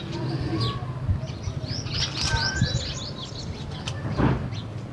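Small birds chirping in quick runs of short high calls, busiest in the middle, over a low steady outdoor background, with a brief soft noise about four and a half seconds in.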